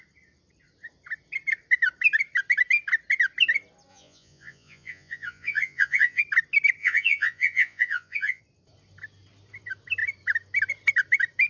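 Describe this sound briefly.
Yellow-vented bulbul singing.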